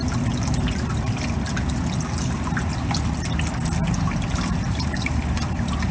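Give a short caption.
Rainwater dripping and trickling: a steady dense patter of drops over running water.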